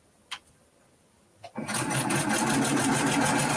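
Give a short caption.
Brother PQ1500 straight-stitch sewing machine running at speed as it stitches a seam.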